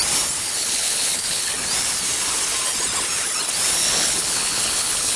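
Angle grinder cutting square steel tubing: a high whine over the hiss of the cut. The whine sags in pitch while the disc bites and climbs when it spins free, about three and a half seconds in.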